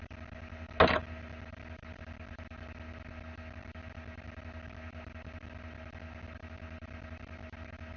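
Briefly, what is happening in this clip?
A steady hum made of several held tones. Sharp clicks stand out over it.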